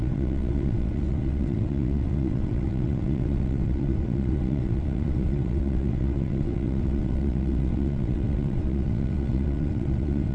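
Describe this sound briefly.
Steady cabin noise inside a Boeing 737-800 in flight: an even low rumble of airflow and its CFM56-7B turbofan engines, with a thin steady whine above it.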